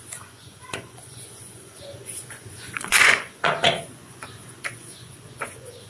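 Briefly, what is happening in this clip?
Hand handling of kachori dough and a flour plate on a kitchen counter: scattered light taps and clicks.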